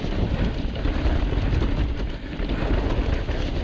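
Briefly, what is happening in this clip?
Wind buffeting the microphone while a mountain bike is ridden at speed, with the bike rattling and knocking over the bumps of the trail.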